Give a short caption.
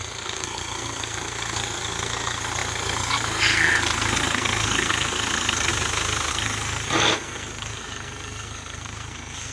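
Mahindra 475 DI tractor's diesel engine running steadily as the tractor drives over a heap of straw.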